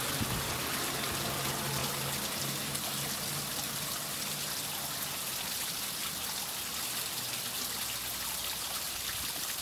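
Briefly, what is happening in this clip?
Water from a skull-spout garden fountain falling onto stacked river rocks and trickling down into a small pool, a steady splashing.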